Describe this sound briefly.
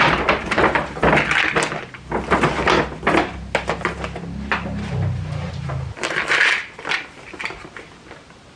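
Paper shopping bag and plastic packaging rustling and crinkling as they are handled.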